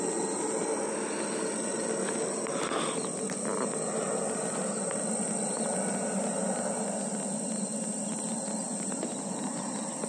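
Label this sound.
insects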